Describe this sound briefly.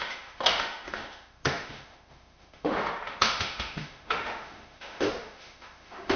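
Handling noises on a table: an irregular series of about eight knocks and short scrapes.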